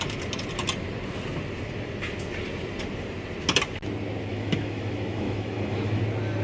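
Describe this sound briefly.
Scattered small metal and plastic clicks, taps and a brief rattle from hands and a tool working on a car door's latch and key-lock mechanism, over a steady workshop hum.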